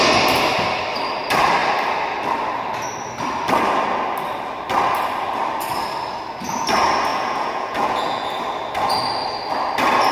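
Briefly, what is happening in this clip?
Racquetball rally.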